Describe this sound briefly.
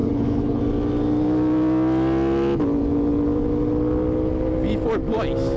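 Aprilia RS660's 659 cc parallel-twin engine running at steady cruising speed, heard from the rider's seat with wind rush.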